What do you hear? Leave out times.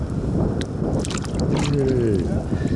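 Wind rumbling on the microphone over shallow seawater.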